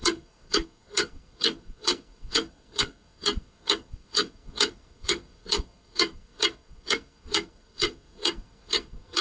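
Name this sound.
ticking device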